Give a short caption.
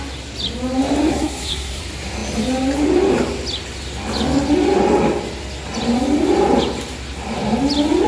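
Holstein dairy cattle mooing repeatedly.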